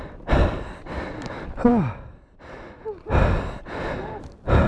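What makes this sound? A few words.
breathing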